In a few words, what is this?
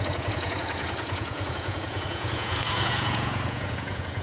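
motorcycle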